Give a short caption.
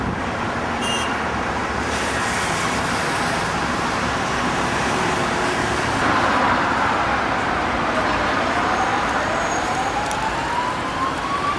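Road traffic running steadily.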